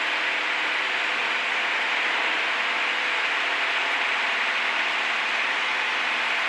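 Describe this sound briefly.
Cessna 152's four-cylinder Lycoming O-235 engine and propeller at full takeoff power, heard from inside the cabin as a steady rushing noise with a faint engine hum beneath, growing slightly louder during the takeoff roll.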